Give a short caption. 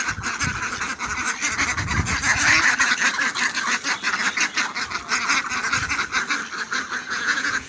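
A flock of domestic ducks quacking, with many rapid calls overlapping without pause.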